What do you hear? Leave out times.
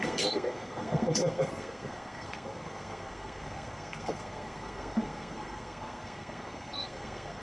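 Scattered light clicks and taps of badminton racket stringing on an Adidas stringing machine, as string is handled and the clamps are set, with a few duller knocks over steady background room noise.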